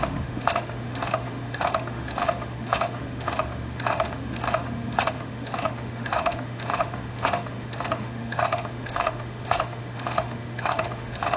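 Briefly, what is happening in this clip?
A wooden spoked wheel fitted with magnets turning beside a lever arm in a wooden frame, the mechanism clicking in an even, steady rhythm. Each click has a short ringing tone, and a steady low hum lies underneath.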